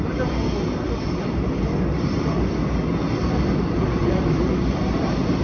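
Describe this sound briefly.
Seoul Subway Line 3 electric train running through a tunnel, heard inside the passenger car: a steady rumble of wheels on rails and running noise, with a faint high whine above it.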